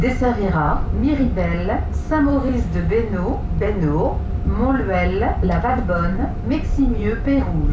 Saint-Maurice de Beynost, Express Regional Train.
Le TER Lyon-Ambérieu vers Saint-Maurice de Beynost.
Miribel, France, 11 November 2010, ~11:00